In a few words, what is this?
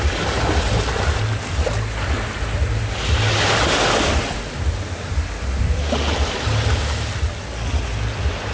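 sea waves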